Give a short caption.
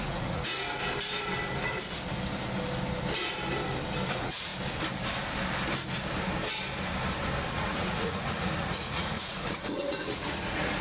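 Metal-forming press machinery running: a steady motor hum with irregular metallic knocks and clatter.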